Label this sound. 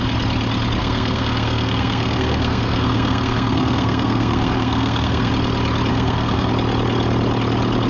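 airplane engine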